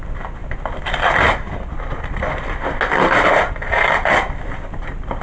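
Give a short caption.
A package being cut and torn open: a handful of irregular scraping strokes through packing material.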